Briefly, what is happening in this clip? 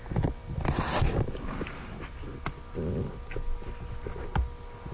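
Handling noise from a doll styling head moved close to the microphone: scattered soft knocks and clicks with rustling, over a faint steady hum.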